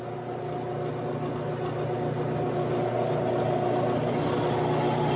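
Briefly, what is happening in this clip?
Grizzly G9972Z metal lathe running.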